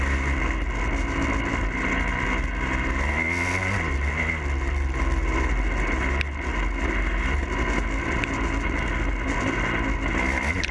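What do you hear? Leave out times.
2022 Husqvarna TE300i two-stroke fuel-injected dirt bike engine running under riding load, the revs rising and falling again and again as it is ridden, heard close up from a camera mounted on the bike. A few sharp knocks come through along the way.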